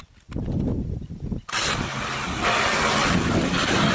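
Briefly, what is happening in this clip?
Reciprocating saw (sawzall) running in three bursts while cutting.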